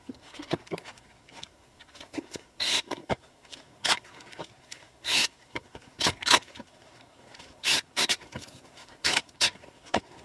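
Cordless driver run in about nine short bursts with a high whine, driving screws to join plywood cabinet panels.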